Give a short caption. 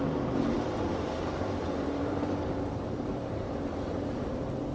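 Single Yamaha outboard on a center-console boat running through choppy inlet waves, its engine pitch rising and falling over and over as the boat meets the swells. Steady wind and surf noise lie underneath.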